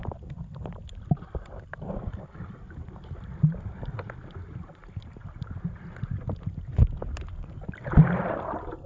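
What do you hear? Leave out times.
Underwater ambience picked up by a submerged camera.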